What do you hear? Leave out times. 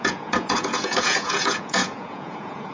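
Metal spoon clinking and scraping against a plate.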